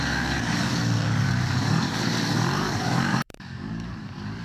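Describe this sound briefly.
Side-by-side UTV engines running hard on a dirt course, the engine pitch falling and rising again several times as the drivers lift off and accelerate.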